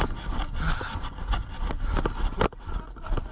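Wind rumbling on a handheld camera's microphone, with irregular knocks and rustles from handling and movement.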